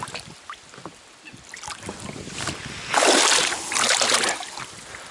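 Water splashing with scattered small knocks, then two loud splashes about three and four seconds in.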